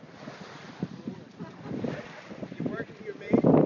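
Wind buffeting the microphone on a sailboat under way, with water rushing along the hull. The wind noise jumps much louder about three and a half seconds in.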